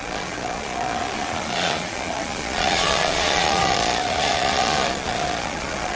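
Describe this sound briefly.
Electric floor scrubbing machine running its brushes over a wet hardwood floor while stripping old wax.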